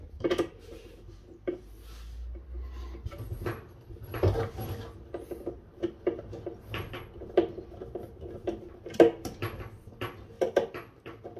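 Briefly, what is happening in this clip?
Scattered clicks and knocks of a long metal screw and fittings against the overflow of an IKEA Kilsviken sink as the overflow cover is screwed in.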